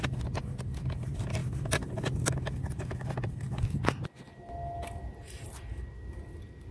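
Metal wrench clicking and scraping irregularly on a corroded car battery terminal clamp nut as it is worked loose. A low rumble underneath stops about four and a half seconds in.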